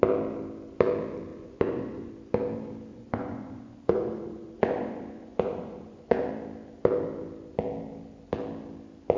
Differdange, Luxembourg - Underground mine techno
In an underground mine, I heard a strange sound of me walking. I stoped and tried again and again. In a very specific place, if I beat the ground with my boot, there's a strange like-a-tube reverb. It's because of the tunnel form. My friends were 2 meters beside and heard nothing. When they went to the place and beaten the ground their turn, it was working. Only the person beating can hear it and 10 centimeters further, there's nothing.
Recorded binaural with Lu-hd mics and strictly unedited.